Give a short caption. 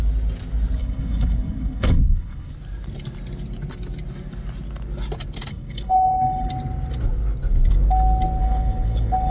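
A car door shuts with a sharp knock amid small clicks and rattles of keys.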